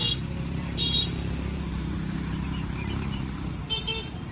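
Motor scooters running past at close quarters with a steady low engine rumble, and three short, high-pitched scooter horn beeps: one at the start, one about a second in and one near the end.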